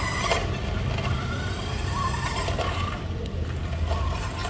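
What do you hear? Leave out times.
Toy radio-controlled car's small electric motor and gears whining and its plastic wheels scraping over rough concrete.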